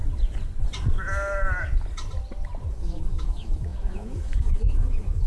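A farm animal bleating once, a single wavering call of under a second about a second in, over a steady low rumble.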